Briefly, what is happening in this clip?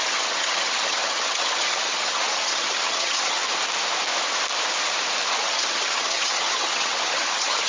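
Light rain falling steadily: a continuous even hiss with many small, separate drop taps scattered through it.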